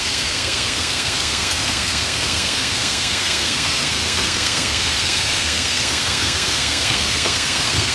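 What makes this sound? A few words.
rain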